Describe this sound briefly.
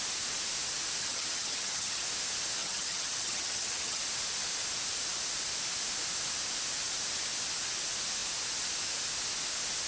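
Nuri (KSLV-II) third-stage 7-tonne kerosene–liquid-oxygen rocket engine firing at steady thrust in a long-duration hot-fire test: a loud, unbroken, even hiss of exhaust noise, sharpest at the high end, that never changes.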